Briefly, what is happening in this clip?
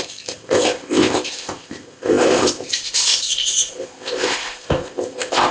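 A cardboard box being opened by hand: irregular rustling, scraping and tearing of cardboard.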